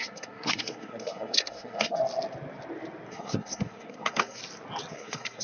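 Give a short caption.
Clear plastic bag crinkling and a stack of card envelopes rustling as they are handled, in irregular sharp crackles and clicks.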